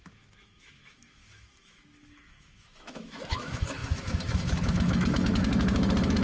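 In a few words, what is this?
chipper engine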